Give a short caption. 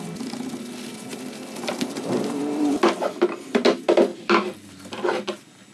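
A cloth in a plastic-gloved hand wiping finish onto a wooden tabletop: a soft, continuous rubbing and swishing.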